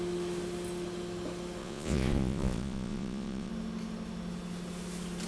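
Hydraulic waste compaction press running with a steady hum. About one and a half seconds in there is a heavy clunk, and the hum then settles at a different pitch. Near the end the mixed waste and plastic bags crackle as they are crushed.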